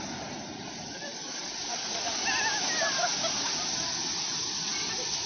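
Sea waves breaking and shallow surf washing up the beach, a steady rush of foaming water, with short voices calling out about halfway through.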